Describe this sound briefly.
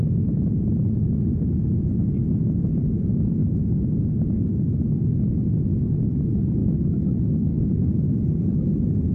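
A Boeing 737's jet engines at takeoff thrust, heard from inside the passenger cabin: a loud, steady low rumble through the takeoff roll and climb-out.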